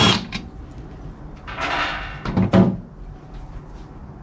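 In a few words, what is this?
power drill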